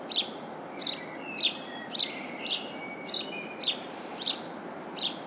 Soundscapes > Nature
Short Burst of Bird Twittering
Short clip of sparrow in an urban street, recorded on phone.
bird, chirp, sparrow, short-clip, twittering, tweet, tweeting